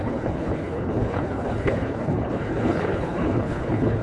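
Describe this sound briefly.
JR East Shonan-Shinjuku Line electric commuter train running at speed, heard from inside the front car: a steady rumble of wheels on rail and running gear, with a few faint clicks.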